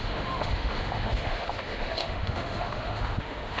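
Outdoor ambience while walking on stone paving: footsteps and a low rumble on the phone microphone, with faint distant voices in the first half.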